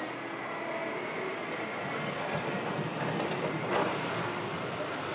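Shoot-the-chute ride boat running down the drop on its track, a steady rumbling clatter, with a sharp knock about three and a half seconds in as it reaches the bottom of the chute.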